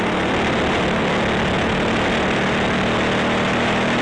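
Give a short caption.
Racing kart engine heard from onboard, running hard and continuously at near full throttle, loud and overloaded, under a dense rush of noise.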